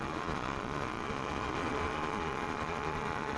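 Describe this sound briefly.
Honda CBR1000RR inline-four engine running hard at nearly constant high revs in a high gear, heard from the rider's position with wind rush over the fairing.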